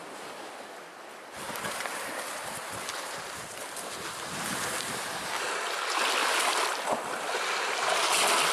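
Small waves on Lake Superior washing onto a stony shore, mixed with wind on the microphone. The sound steps up suddenly about a second in, and the wash swells louder around seven and again around eight seconds in.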